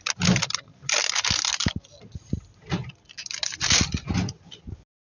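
Plastic ice cream wrappers crinkling and cups clattering as hands rummage through a freezer, in irregular bursts with clicks. The sound cuts out briefly about four and a half seconds in.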